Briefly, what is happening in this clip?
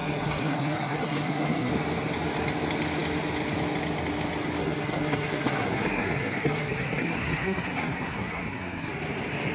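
Volvo 480 excavator's diesel engine running steadily while the machine works.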